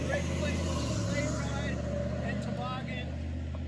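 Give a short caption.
A box truck driving past on the road.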